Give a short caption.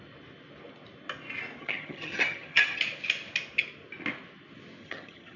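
Metal ladle and spoon clinking and scraping against a pressure cooker and a steel bowl as chickpea curry is served out.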